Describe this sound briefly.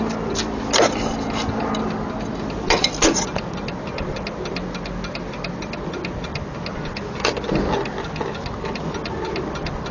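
Antique French slate and marble mantel clock ticking with quick, even beats as its pendulum movement runs.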